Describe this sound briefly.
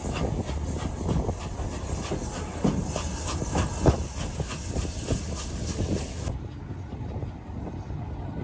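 Steam locomotive working a train, its exhaust beats coming in a fast, even rhythm with hiss, heard from the coaches behind.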